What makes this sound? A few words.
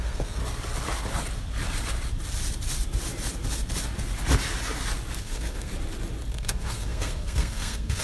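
paintbrush wiping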